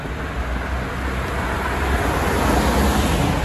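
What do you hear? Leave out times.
A car driving past close by on the street.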